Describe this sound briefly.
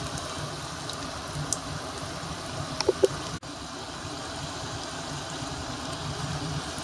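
Panko-breaded beef croquettes deep-frying in a small pot of oil: steady sizzling with constant fine crackling of the bubbling oil.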